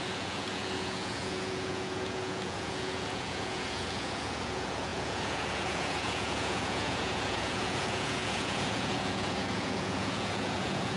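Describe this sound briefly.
Distant diesel freight locomotive approaching.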